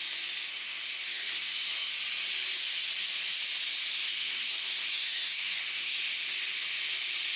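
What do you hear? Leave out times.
Class 75 tank steam locomotive 75 1118 rolling in with a loud, steady hiss of steam from its open cylinder cocks, growing louder as it passes.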